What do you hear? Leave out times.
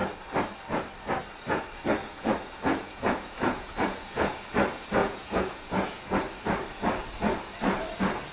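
BR Standard Class 4MT tank steam locomotive working a passenger train under power.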